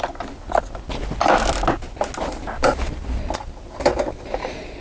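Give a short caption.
Scattered light metallic clicks and clinks of an 11-speed Shimano cassette being handled and slid onto a LeMond Revolution trainer's freehub.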